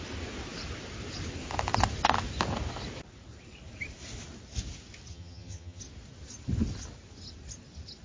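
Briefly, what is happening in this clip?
Bulbul nestlings begging.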